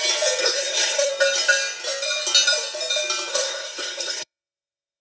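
Swiss Alpine cowbells clanking irregularly, several bells of different pitches ringing over one another. The sound cuts off abruptly about three-quarters of the way through, leaving silence.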